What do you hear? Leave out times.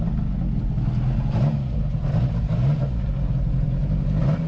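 Nissan GA16DE four-cylinder engine of a B13 Sentra running after it has been blown, smoke coming from the exhaust.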